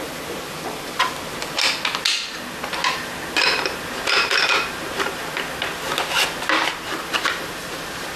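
Hard plastic parts clicking and tapping as a 3D-printed extruder disk is fitted into a plastic sausage-stuffer barrel. It is an irregular run of sharp clicks and knocks over about six seconds, with a few quick clusters.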